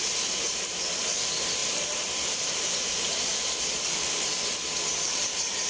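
Steady rushing hiss of aquarium pumps and circulating water in koi and goldfish tanks. A short pitched tone starts right at the end.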